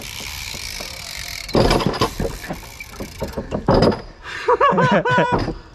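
Mountain bike going down a rooty trail: a high rolling hiss, then from about two seconds in a run of loud knocks and rattles as the bike goes over the roots, with a few short pitched squeals in the second half.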